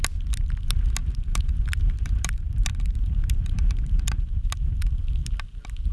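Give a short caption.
Wind buffeting the camera's microphone.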